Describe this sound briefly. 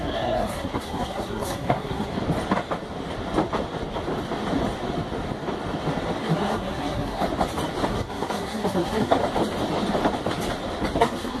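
Passenger train running along the track, heard from a coach window: a steady rumble with the wheels clattering over the rail joints.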